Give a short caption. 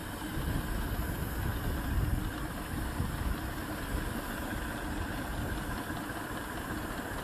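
Romulus-design miniature steam locomotive running along the line, heard close up from the driver's seat: steady steam hiss and exhaust from the chimney.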